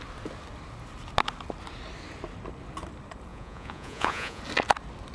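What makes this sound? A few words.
clicks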